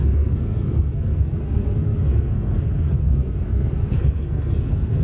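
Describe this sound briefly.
Small mountain river flowing: a steady rush of water, heaviest in the low end, with no breaks.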